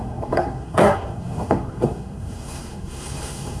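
Long wooden lever handle of a hand-built block-compression press knocking against the press frame as it is lifted and set into place: a few short clunks, the loudest about a second in.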